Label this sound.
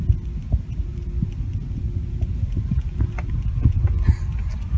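handling noise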